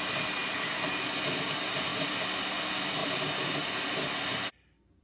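Electric valve-seat grinder spinning a stone against a valve seat in a Caterpillar Sixty cylinder head: a steady motor whine under a grinding hiss, which cuts off abruptly about four and a half seconds in.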